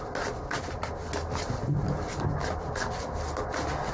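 A deck of tarot cards being shuffled by hand: a run of short, irregular card clicks and flicks.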